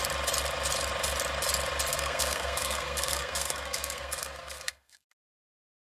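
Film projector running: a steady mechanical clatter of about five beats a second over a constant whir, stopping abruptly about five seconds in.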